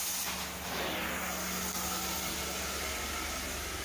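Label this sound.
carpet extractor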